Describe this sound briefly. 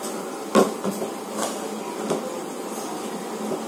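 Stainless steel bowls clinking and knocking, about six sharp knocks with a short ring, while flour is added and dough is kneaded by hand in a steel bowl.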